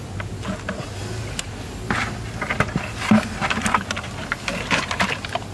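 A knife scraping and cutting a freshly caught fish by hand: irregular clicks and short scrapes, with one sharp knock about halfway through.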